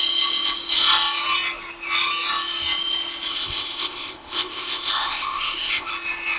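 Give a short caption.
Wood lathe spinning a small cocobolo duck-call blank.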